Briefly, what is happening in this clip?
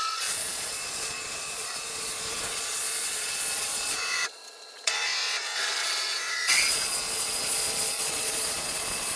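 A Forstner bit in a wood lathe's tailstock drill chuck boring into a spinning wooden napkin-ring blank at about 700 RPM: a steady cutting noise over a steady motor tone. The cutting stops several times.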